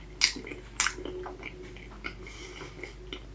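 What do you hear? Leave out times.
A person chewing a mouthful of chicken burrito with the mouth closed.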